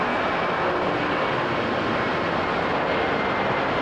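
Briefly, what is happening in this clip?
Boeing 767-300ER twin-jet engines at takeoff power as the airliner lifts off and climbs away. The jet roar carries a few whining tones that slowly fall in pitch.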